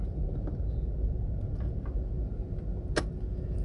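Steady low rumble of a car's engine and tyres on the road, heard from inside the moving car, with one sharp click about three seconds in.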